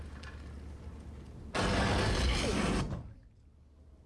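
Cinema sound system: a low rumble, then almost two seconds in a sudden loud blast lasting just over a second. After it the film sound cuts out abruptly, leaving only a quiet room. This is the moment the projector failed, which the audience took for the projector exploding.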